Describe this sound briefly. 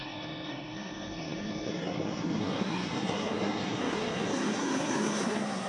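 Boeing 787 Dreamliner's jet engines as the airliner touches down and rolls out.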